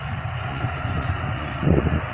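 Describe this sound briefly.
Diesel-electric locomotive of the ZCU-20 class hauling a passenger train.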